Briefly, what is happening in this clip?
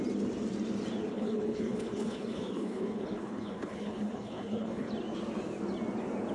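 Shweeb pedal-powered monorail pod rolling along its overhead aluminium rail, a steady rumbling hum that grows louder as the pod approaches.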